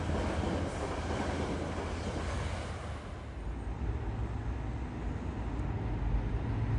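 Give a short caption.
Metro-North train horns.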